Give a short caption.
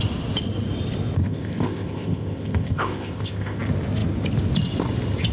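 Indoor tennis rally: a serve.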